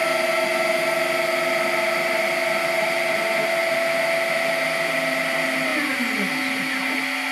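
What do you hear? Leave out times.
Stepper motors of a CNC 3018 engraving machine whining as its laser head moves across the work, over a steady hum.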